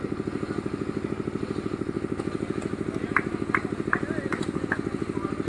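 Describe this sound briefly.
A steady, low engine-like drone runs at an even level throughout.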